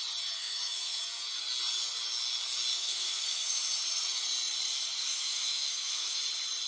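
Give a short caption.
DeWalt angle grinder's cut-off wheel cutting through the metal housing of a fuel pressure regulator and filter: a loud, steady high-pitched screech, the motor's pitch wavering as it is loaded.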